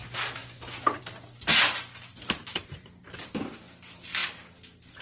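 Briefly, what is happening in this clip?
Irregular rustles and soft knocks of movement, over a low steady hum.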